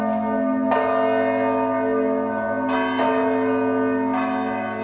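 Church bells ringing, with a new strike about every one to two seconds, each ringing on under the next.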